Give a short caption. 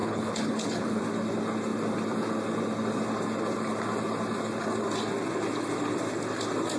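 Steady low hiss with a few faint, sharp clicks scattered through, as a husky sniffs and licks at leftover honeydew melon scraps on a hardwood floor.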